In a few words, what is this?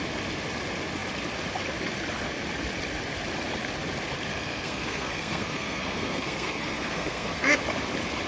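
duck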